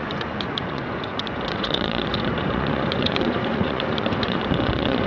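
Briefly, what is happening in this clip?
Road and wind noise from riding on a rain-soaked street: a steady rush of tyre spray and wind, dotted with many small sharp ticks of raindrops hitting the camera.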